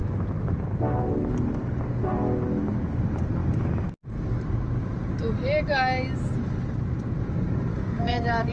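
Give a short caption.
Steady low rumble of a moving car's road and engine noise heard inside the cabin, with short stretches of a voice over it.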